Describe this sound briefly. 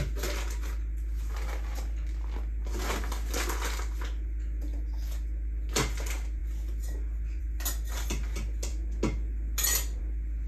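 Kitchenware being handled: a handful of scattered clinks and clatters of pots, dishes or utensils.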